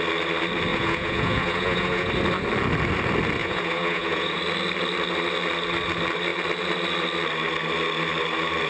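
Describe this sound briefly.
Parallax ELEV-8 quadcopter's four brushless motors and propellers whirring, heard from a camera mounted on its frame; the pitch of the motor whine drifts up and down as the throttle changes in flight. Gusty low buffeting on the microphone comes and goes.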